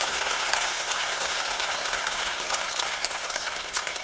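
Large audience applauding, a dense patter of many hands clapping, thinning out near the end.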